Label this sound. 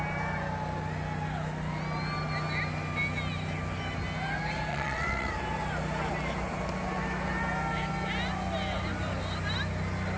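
truck engine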